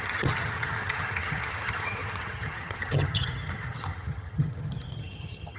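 Crowd applause in a large hall dies away as a table tennis rally is played: sharp, sparse knocks of the celluloid ball on bats and table, the loudest about three seconds in. The crowd starts up again near the end as the point is won.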